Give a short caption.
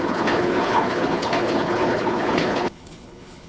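A bakery machine runs with a loud, steady rattling hum.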